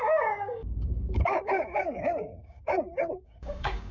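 Yellow Labrador vocalizing: a loud whining call that slides down in pitch, then a run of shorter calls that bend up and down, and another brief pair about three seconds in.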